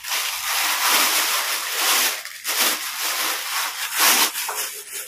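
Clear plastic packaging crinkling and rustling in uneven bursts as a wrapped stand-mixer accessory is lifted out of its box and handled; it stops suddenly near the end.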